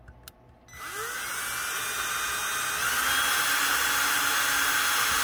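Ryobi power drill spinning up about half a second in and running steadily with a whine, then speeding up with a step in pitch about two seconds later, as it drills a pin hole into a small piece of wood with a stick pin chucked as the bit.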